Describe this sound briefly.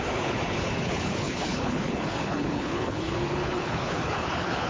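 Engines of bridge-erection boats and military vehicles running with a loud low rumble.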